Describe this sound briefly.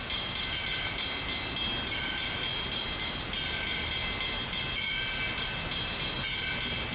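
Grade-crossing warning bell ringing with evenly repeated strikes.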